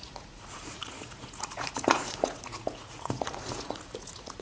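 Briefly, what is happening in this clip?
A dog eating soft scrambled egg, close up: chewing and biting in a quick, irregular run of soft mouth clicks. A few clicks are louder.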